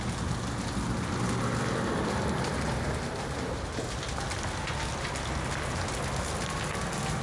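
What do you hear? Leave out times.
A large fire crackling and popping as a sawmill's wooden buildings and timber burn, many sharp cracks over a steady noise.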